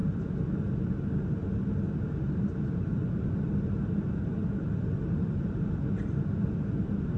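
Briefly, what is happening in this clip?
Steady low cabin rumble inside a Boeing 787-9 airliner in flight, an even, unchanging noise with most of its weight in the low range.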